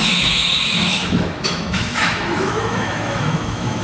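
Haas CNC mill running with flood coolant spraying and splashing over an aluminium part in the vise, a steady machine noise with a hiss and a couple of short clunks.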